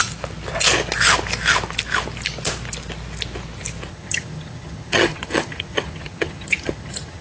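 A person chewing a mouthful of Bugles corn snack close to the microphone: quiet, irregular crunches, several a second, with a few sharper ones.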